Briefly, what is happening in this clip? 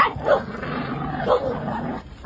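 Puppies play-fighting, giving short growls and yaps in a string of rough bursts.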